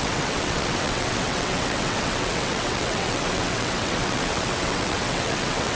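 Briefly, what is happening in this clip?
Steady rushing road and wind noise of a car being driven, an even hiss with no engine note or knocks standing out.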